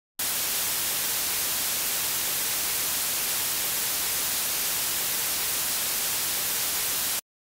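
Loud steady white-noise hiss like radio static, starting abruptly about half a second in and cutting off abruptly near the end.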